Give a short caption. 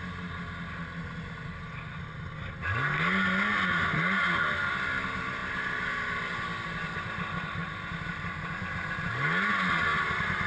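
Snowmobile engine revving in repeated short throttle bursts while pulling through deep snow.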